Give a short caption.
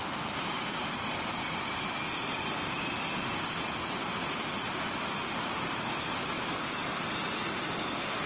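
English Electric Lightning's twin Rolls-Royce Avon turbojets running steadily on the ground: an even jet rush with a faint high whine, holding the same level throughout.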